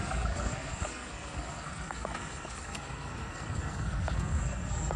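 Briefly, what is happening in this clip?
Outdoor ambience: a steady low rumble with a few short, sharp ticks scattered through it and a faint high, intermittent chirr.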